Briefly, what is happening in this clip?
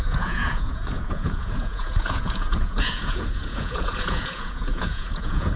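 Wind buffeting the microphone in a steady low rumble, with scattered light clicks and knocks from a spinning rod and reel being handled and cranked.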